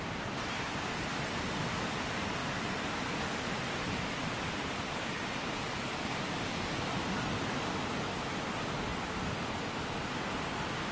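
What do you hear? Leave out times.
Ocean surf breaking on the beach, with wind on the microphone, as a steady, even wash of noise.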